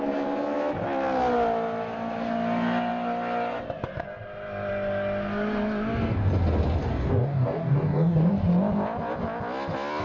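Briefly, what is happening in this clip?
BMW M3 E30 rally car's four-cylinder engine revving hard as it drives past, its pitch climbing and falling over and over as it accelerates, shifts gear and lifts off for corners.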